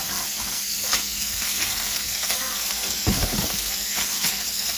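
Italian sausage sizzling steadily in a stainless steel skillet, with a couple of light knocks and a soft thump about three seconds in.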